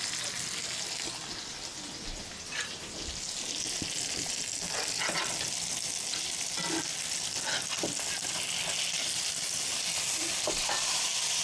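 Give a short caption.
Food sizzling in hot oil in a frying pan, with scattered sharp clicks of a utensil against the pan.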